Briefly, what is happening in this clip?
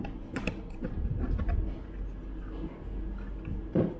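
Clear acrylic case panels clicking, tapping and rubbing against each other and the circuit boards as they are pressed and slotted into place around a Raspberry Pi 4B.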